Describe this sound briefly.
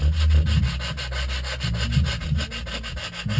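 A block of extruded polystyrene (XPS) foam rubbed back and forth by hand on a sheet of sandpaper.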